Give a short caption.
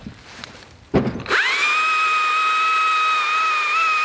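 Stihl MSA 161T battery-powered top-handle chainsaw cutting through a log: a steady, high electric whine whose pitch dips briefly now and then as the chain bites into the wood. Before the saw starts.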